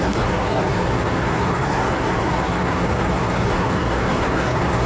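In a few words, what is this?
wiring connector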